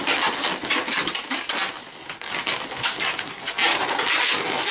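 Inflated latex modelling balloons squeaking and rubbing against each other and the hands as they are twisted and wrapped together, in quick irregular squeaks with a brief lull about two seconds in.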